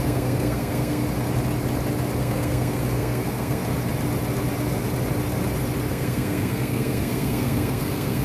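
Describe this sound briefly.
A New Holland TX34 combine harvester running steadily while cutting wheat, heard from inside the cab: engine drone and threshing machinery.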